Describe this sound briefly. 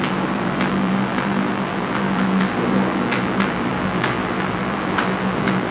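Chalk clicking against a blackboard as equations are written: irregular sharp ticks, a few close together, over a steady low hum.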